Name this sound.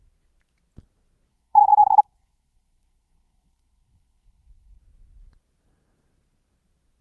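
Morse code tone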